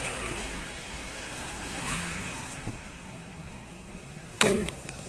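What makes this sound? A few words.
vehicle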